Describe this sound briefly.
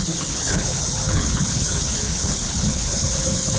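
USATC S160 2-8-0 steam locomotives pulling away with a train.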